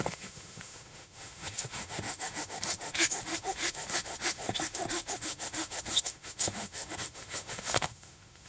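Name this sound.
hand saw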